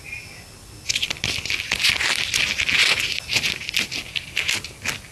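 Rustling, crackling handling noise close to the microphone: a quick run of small crackles and rubs starting about half a second in, the loudest just past the middle.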